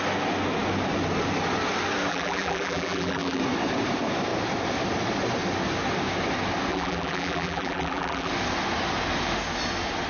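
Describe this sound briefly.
British Rail Class 150 Sprinter diesel multiple unit running with its underfloor diesel engines and wheels on the rails.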